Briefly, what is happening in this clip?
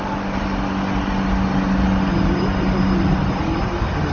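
Car engine and tyre noise heard from inside the car as it drives through a road tunnel.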